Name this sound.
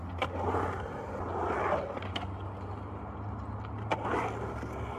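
skateboard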